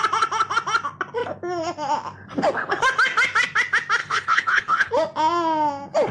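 Baby belly-laughing in quick runs of high-pitched laughs, about five a second, with a longer drawn-out squeal about four and a half seconds in.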